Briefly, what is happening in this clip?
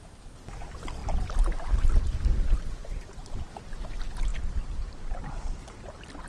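Kayak being paddled: the paddle splashes and drips, with small knocks against the hull.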